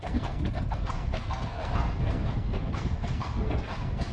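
A carriage horse's hooves clip-clopping on the street at a walk as it pulls the carriage, a quick run of hard clicks over a steady low rumble.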